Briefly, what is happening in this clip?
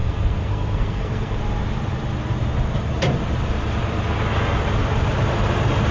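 The original 289 V8 with a four-barrel carburetor in a 1965 Ford Mustang GT, idling steadily.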